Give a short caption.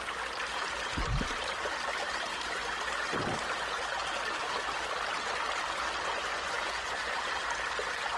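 Steady, even outdoor hiss.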